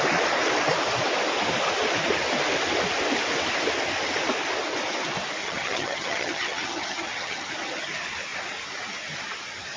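Rocky forest stream rushing over and between boulders, a steady rush of water that grows gradually fainter toward the end.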